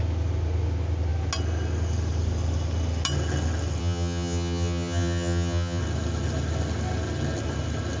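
Plastic fidget spinners being flicked into spin on a glass counter: two sharp clicks about a second and a half apart, then a steady high whir from the spinning bearings. A steady low hum runs underneath.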